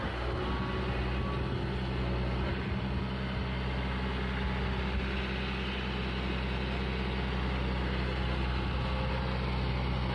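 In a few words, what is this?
tractor engine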